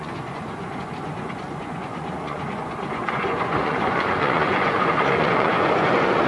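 A 10¼-inch gauge miniature steam train running past, its wheels clicking over the rails. It grows louder from about three seconds in as the locomotive and coaches draw level.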